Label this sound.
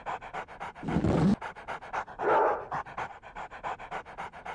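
dog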